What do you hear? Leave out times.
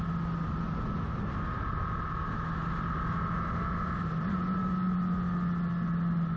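Motorcycle engine running on the move.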